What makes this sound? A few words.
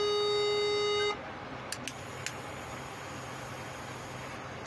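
train horn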